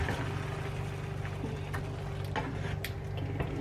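A spatula stirring a simmering sweet-and-sour sauce around fried fish in a nonstick frying pan, with soft bubbling and a few light knocks and scrapes of the spatula against the pan, over a low steady hum.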